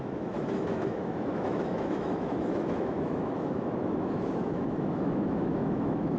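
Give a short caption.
R142A subway train pulling out of an underground station, its cars rumbling and rattling along the rails with some clickety-clack.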